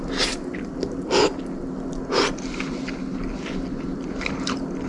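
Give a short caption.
A person eating a bowl of scallion oil ramen with a fried egg, heard close to the mouth.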